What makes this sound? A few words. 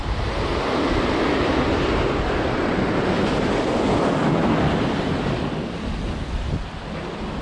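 ocean surf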